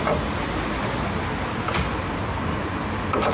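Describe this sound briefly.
Open-ended spanner working a bolt in a car's engine bay: scattered light metallic clicks and taps as the tool is fitted and turned.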